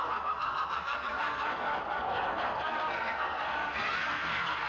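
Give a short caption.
Several voices snickering and laughing, layered over one another.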